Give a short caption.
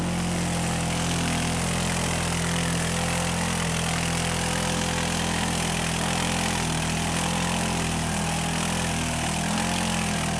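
CFMoto 500 ATV's single-cylinder engine revving hard and held at high revs while its wheels spin in deep mud without grip, the machine stuck.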